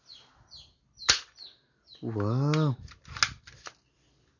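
Plastic toy pump-action shotgun clicking as it is worked in the hands: one sharp click about a second in, with a few softer plastic clicks and rattles around it.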